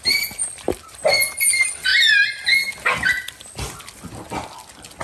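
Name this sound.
animal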